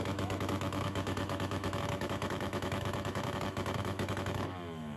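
Motorcycle engine revved hard and held at high revs, with a rapid crackle from an exhaust that is spitting flames. About four and a half seconds in, the revs drop away.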